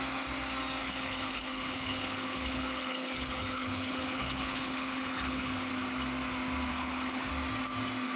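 Electric blender running steadily at one speed, beating cream in its jar.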